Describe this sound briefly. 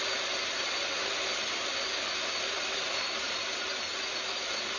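Woodshop power saws over a steady high whine.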